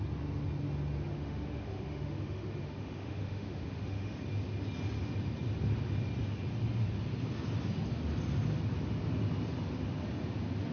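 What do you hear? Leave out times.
Intercités Corail passenger coaches rolling past as the train pulls out, wheels running on the rails with occasional knocks. The sound grows steadily louder as the train picks up speed.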